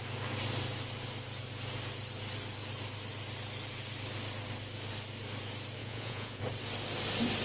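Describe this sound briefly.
Compressed-air gravity-feed paint spray gun hissing steadily as it sprays paint onto a motorcycle frame, over a steady low machine hum.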